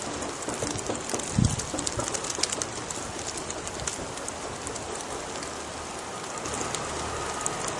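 Steady rain falling on woodland vegetation, with many small drop ticks and one dull thump about one and a half seconds in.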